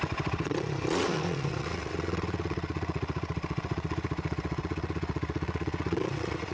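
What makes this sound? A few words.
ATV engine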